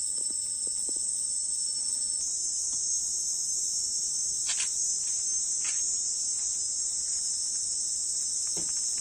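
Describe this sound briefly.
A steady, high-pitched chorus of insects, with a few faint scattered clicks.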